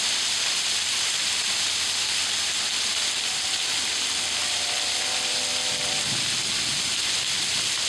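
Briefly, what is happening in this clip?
Heavy thunderstorm downpour of rain and hail, a steady loud hiss on the driveway and roof. Thunder rumbles faintly a couple of times.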